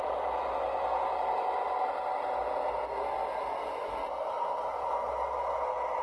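O gauge model diesel locomotive running slowly along the track: a steady whir with a light rattle of wheels on the rails.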